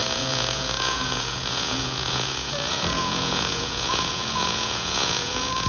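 MIG welder laying a continuous bead, a steady crackling hiss of the arc, welding a steel cup-shaped air-bellows mount to a steel plate.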